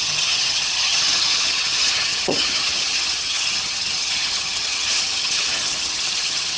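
Pieces of chicken sizzling steadily in olive oil in a frying pan over medium-high heat while being stirred with a silicone spatula. A single sharp knock about two and a half seconds in.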